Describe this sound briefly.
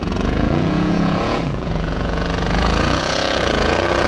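Formula Offroad hillclimb buggy's engine revving hard under load on a steep dirt climb, its pitch rising and falling over and over.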